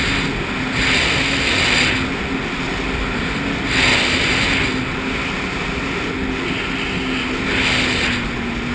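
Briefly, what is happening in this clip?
Jet ski engine running at a steady cruising speed, its pitch shifting slightly now and then.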